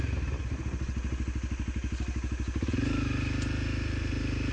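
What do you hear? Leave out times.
Off-road motorcycle engine running as it rides a trail, its pitch rising and falling repeatedly with the throttle.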